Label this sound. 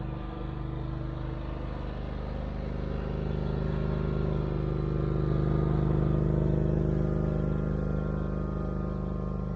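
lawn mower engine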